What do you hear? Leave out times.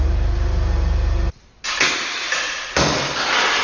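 Forklift engine running steadily.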